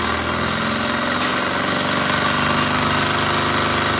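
Bohm HB14 twin-cylinder hot-air Stirling model engine running steadily, its linkages and flywheel giving a light, even, rapid mechanical patter: the sewing machine sound.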